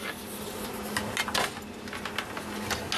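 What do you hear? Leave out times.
Handling noise from a power cable and its small plug being laid out on a wooden workbench: scattered light clicks, rattles and rustles.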